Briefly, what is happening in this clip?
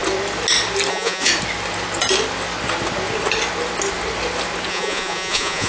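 Metal fork and spoon clinking and scraping on a ceramic plate during a meal.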